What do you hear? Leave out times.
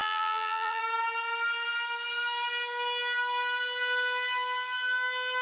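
Rögle BK's goal horn: one long, loud, siren-like tone.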